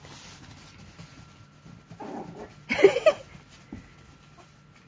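Yorkshire terrier puppies at play, one giving a short, high yip about three seconds in, with a softer vocal sound just before it.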